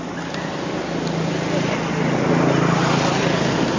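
Steady low hum of a motor under a rushing background noise, getting louder over a few seconds.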